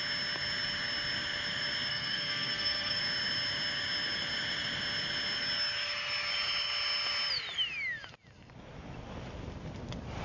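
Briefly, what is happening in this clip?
Small handheld battery-powered blower fanning the kindling of a campfire.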